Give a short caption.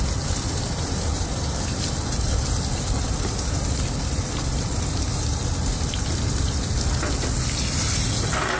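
Steak sizzling in a skillet on a two-burner propane camp stove, a steady frying hiss.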